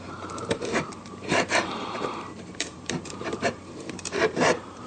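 Pry tool scraping and clicking under the glued-in battery of a Samsung Galaxy Tab A8 tablet, in short irregular strokes, as the battery is levered up off its adhesive because the pull-tabs have broken.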